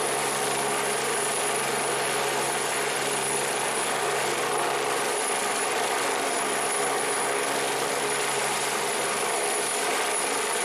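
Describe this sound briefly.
Agusta A109 rescue helicopter hovering close by: its twin turbines and rotor run steadily, with a thin high whine on top. The sound neither rises nor falls.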